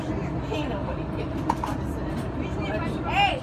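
Steady low rumble of a moving passenger train heard from inside the car, with people's voices talking in the background and a voice coming in near the end.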